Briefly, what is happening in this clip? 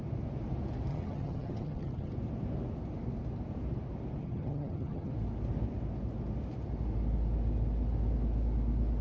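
Lorry engine and tyre noise heard from inside the cab at motorway speed.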